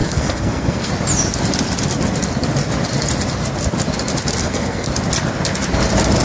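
Open wood fire crackling, with many small sharp snaps at irregular intervals over a low rumble. A faint steady hum joins about five and a half seconds in.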